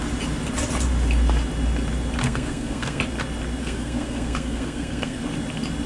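Close-miked chewing of a crumbly, butter-cream-filled pastry, with small scattered crackles and mouth clicks over a low steady hum.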